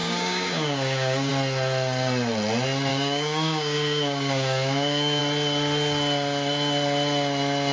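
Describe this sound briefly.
Gasoline chainsaw with a long bar cutting through a large tree trunk, its engine running near full throttle. The pitch drops and recovers several times as the chain loads up in the cut.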